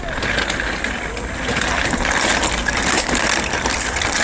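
Irregular crunching and clicking of walking along a gravelly dirt path, with rattling from wheels or feet on the grit. The clicks are densest and loudest about two and a half and three to three and a half seconds in.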